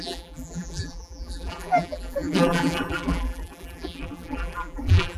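A basketball bouncing on hard ground next door: one sharp, heavy thud near the end, with a shorter burst of noise about halfway through.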